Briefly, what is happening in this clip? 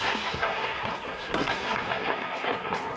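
Rifle fire in a firefight.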